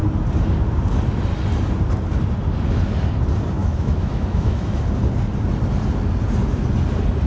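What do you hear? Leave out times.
Steady low rumble of a passing freight train's diesel locomotives heard from a distance, mixed with wind buffeting the microphone.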